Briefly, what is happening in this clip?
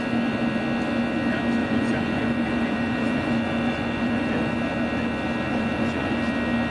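Steady cabin drone of a Boeing 737-800 climbing after takeoff: CFM56-7B engine noise and airflow, with a constant low hum and several steady high tones over it.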